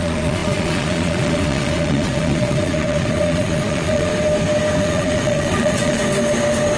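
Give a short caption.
Bombardier double-deck Intercity 2 coaches rolling past along a station platform.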